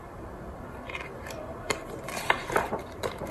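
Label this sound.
book page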